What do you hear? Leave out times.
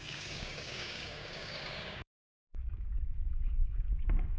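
Tap water pouring into an empty plastic colander in a sink, a steady hiss.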